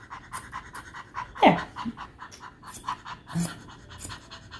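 Small Poodle–Bichon mix dog panting quickly and evenly, several short breaths a second. A brief sound falling in pitch cuts in about one and a half seconds in.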